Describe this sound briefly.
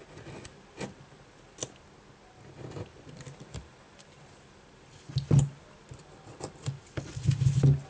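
Old double-sided adhesive tape and leftover glass being scraped off the frame rim of an iPad 2 with a hand tool.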